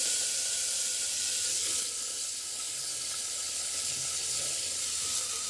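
Raw rice sizzling in hot oil with cumin seeds in an open pressure cooker: a steady, loud hiss as steam rises off the rice.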